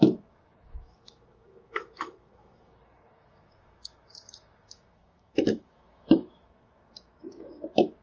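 Small parts being taken off a Gskyer 130EQ reflector telescope and set down on a plastic table: a series of irregular clicks and knocks a second or two apart, with a few light ticks in the middle.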